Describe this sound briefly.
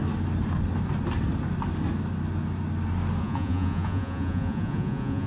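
Caterpillar 336E hydraulic excavator's diesel engine running steadily, its pitch stepping up and down as the hydraulics work the sorting grab against a brick wall.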